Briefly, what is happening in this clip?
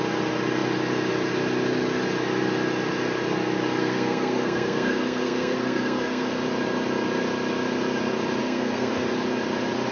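Hardy Navigator motor boat's engine running steadily under way, heard from inside the wheelhouse.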